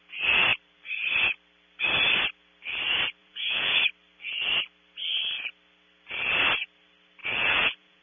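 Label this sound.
barn owl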